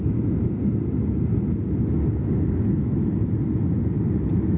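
Steady low roar of a jet airliner's engines and rushing air, heard from inside the passenger cabin on the approach to landing.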